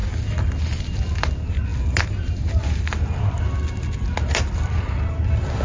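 Grass and weeds being pulled by hand from the edge of a concrete path: faint tearing and rustling, with two sharp clicks about two and four and a half seconds in, over a low steady rumble.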